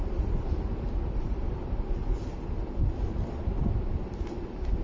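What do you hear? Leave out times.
Paper being folded and its creases pressed and rubbed flat against a plastic lap desk, over a steady low rumble.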